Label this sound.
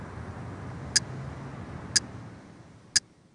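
clock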